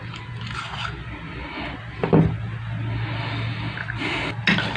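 Screws being undone from a plastic drill body: two sharp knocks about two and a half seconds apart, with a brief scrape just before the second, over a faint low hum.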